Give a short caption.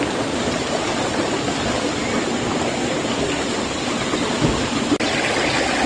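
Steady flow of water in a shallow, stony stream.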